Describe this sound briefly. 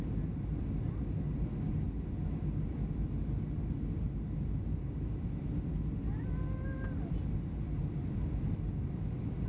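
Cabin noise of a Boeing 737-700 on approach.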